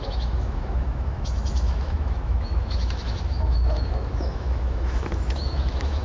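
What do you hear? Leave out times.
Outdoor ambience: small birds chirp now and then over a steady low rumble.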